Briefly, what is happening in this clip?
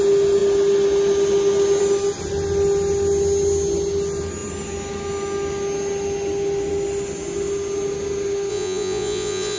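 Axiom CNC router's spindle running with a steady whine while its small end mill carves letters into a wooden sign.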